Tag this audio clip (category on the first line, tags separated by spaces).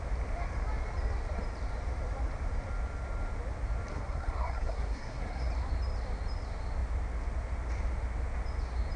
Soundscapes > Nature
field-recording soundscape raspberry-pi meadow nature alice-holt-forest phenological-recording natural-soundscape